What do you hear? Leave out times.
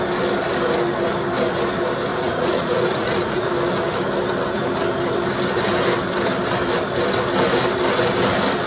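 Brother continuous rover carding and roving machine running steadily, its drums and drives turning with a constant hum as wool is drawn through into roving.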